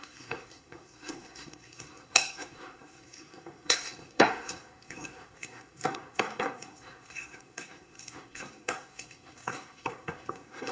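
Metal fork clinking and scraping against a ceramic bowl while mashing soft avocado, in irregular taps with a few sharper clinks about two, three and a half and four seconds in.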